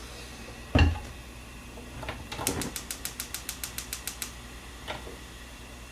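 A thump, then a gas stove's electric igniter clicking rapidly, about eight clicks a second for just under two seconds, as a burner is lit.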